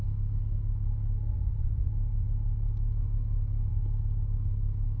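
Motorcycle engine running steadily under way: a constant low-pitched hum with rapid fine pulsing.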